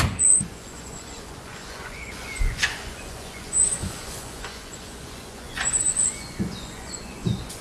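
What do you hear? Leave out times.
Scattered light knocks, clicks and soft thumps of rooftop-tent fabric and frame being handled and tucked in, with brief high bird chirps now and then.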